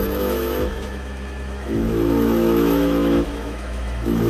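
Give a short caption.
Metal lathe turning an aluminium disc while a carbide tool takes a facing cut. The cutting noise swells and drops several times as the tool goes in and out of the cut.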